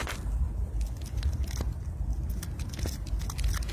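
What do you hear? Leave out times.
A striped field mouse gnawing at a peanut shell held out in the hand: a run of small crunching clicks.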